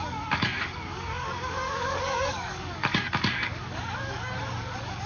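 Several nitro RC buggy engines running around the track, their high-pitched whine rising and falling as they rev and brake. Two short loud bursts cut through, one under half a second in and another around the middle.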